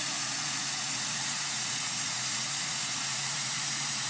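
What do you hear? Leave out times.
Tractor-towed Brodd-Son road sweeper at work: the tractor's diesel engine runs with a steady low hum under a continuous hiss from the sweeping unit.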